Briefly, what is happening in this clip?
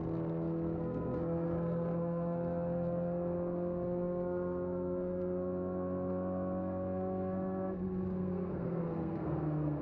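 Race car engine heard from inside the cabin under hard track driving.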